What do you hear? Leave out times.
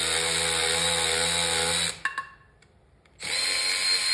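Cordless electric driver gun spinning out the connecting-rod bolts of a Super Rhino 2 engine. It runs in a short burst.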